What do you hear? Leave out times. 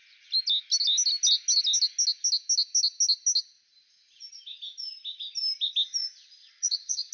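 Small songbirds singing.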